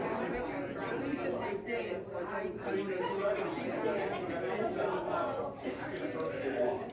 Speech > Conversation / Crowd
redneck breakfast
Morning breakfast at a local diner. Extremely loud and chaotic, dissonant tone.
cacaphony, chatter, crowd, crowded, din, field-recording, loud, noise, people, roar, talking, white, yakking